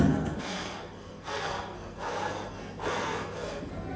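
Heavy exhaled breaths from a man bent over a loaded barbell between dead-stop reps of heavy block pulls, three of them about a second apart. At the very start the clatter of the bar and plates just set down on the step boxes is still fading.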